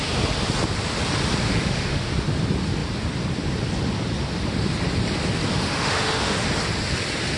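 Rough sea surf breaking over rocks and washing up a sandy beach, with wind rumbling on the phone's microphone. The wash swells to a louder hiss about five and a half seconds in.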